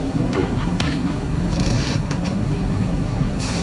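Room tone: a steady low electrical or ventilation hum, with a few faint clicks and two short hissy rustles, one about halfway through and one near the end.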